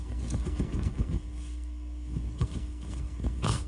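A dog scrabbling and shuffling on bed covers: a quick run of scratchy rustles that thins out after about a second and a half, then one loud sharp thump near the end.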